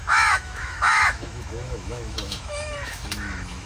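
A bird calls twice with loud, harsh caws, each about a quarter second long and less than a second apart, followed by faint distant voices.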